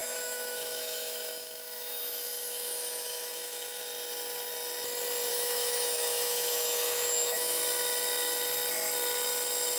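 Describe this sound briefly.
Bandsaw running and cutting through a board of ash, a steady machine hum with the hiss of the blade in the wood.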